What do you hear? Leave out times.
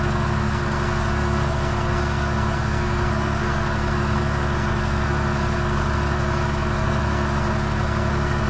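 Tractor diesel engine running.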